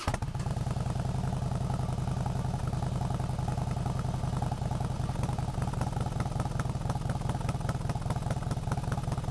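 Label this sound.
motorcycle engine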